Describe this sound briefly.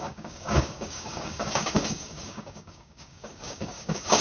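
A dog and a rooster scuffling on a leather couch.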